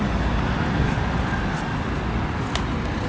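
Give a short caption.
Steady low rumble of street traffic, with a few crisp clicks of a cat crunching dry kibble.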